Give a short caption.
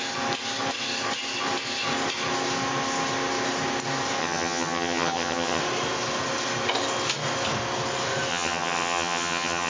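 Injection moulding machine running: a steady mechanical hum with several steady tones.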